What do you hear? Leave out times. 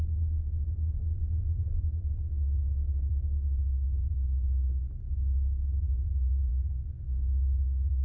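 Off-road vehicle climbing a rough dirt track at low speed.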